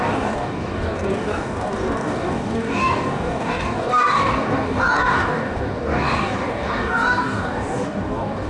Children play and biking. People chatting at the coffee shops nearby.